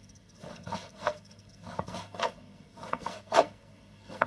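Kitchen knife slicing through a rolled, dry, flaky msemen flatbread on a cutting board: a series of short cutting strokes, about two a second.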